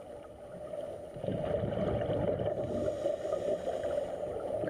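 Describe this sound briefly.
Scuba diver breathing through a regulator underwater.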